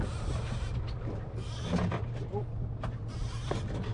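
Spinning reel's drag screaming in three runs as a big fish strips line, the loudest the angler has heard that reel, over a steady low rumble.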